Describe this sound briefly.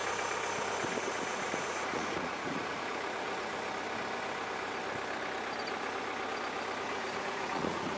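Engine running steadily, driving the hydraulics of a soil-sampling auger.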